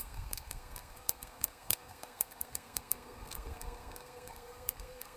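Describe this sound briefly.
Kitchen knife slicing raw sweet potato into sticks on a wooden cutting board.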